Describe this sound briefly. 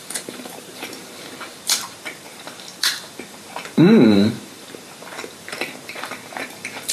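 A person chewing a bite of soft glazed donut close to the microphone, with a few sharp wet mouth clicks.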